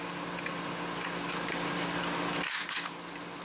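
A hand-held square craft paper punch pressed down through a scrap of card stock: a few small clicks and paper rustles, then a louder snap about two and a half seconds in as it cuts through.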